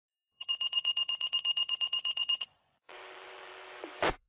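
Fire department pager alert from a Motorola Minitor: after a moment of silence, rapid high-pitched beeping for about two seconds. A steady buzzing radio tone with hiss follows and ends in a loud crackle, as the dispatch channel opens.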